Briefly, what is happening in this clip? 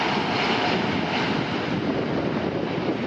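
Boeing 787-9 Dreamliner's twin turbofan engines at takeoff power during the takeoff roll.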